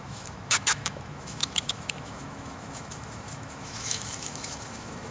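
A dog sniffing at the grass: two sharp sniffs about half a second in, then a quick run of fainter ones. A rustle follows near the end.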